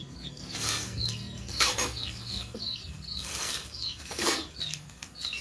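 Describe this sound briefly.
Plastic polybags rustling and crinkling in irregular strokes as they are handled and filled by hand with a planting mix of manure and rice-husk charcoal. Short high chirps repeat throughout.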